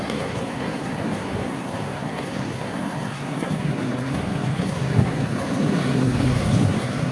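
Chicken satay sizzling over a long charcoal grill as it is fanned with woven bamboo fans: a steady crackling hiss. A low hum joins about halfway through.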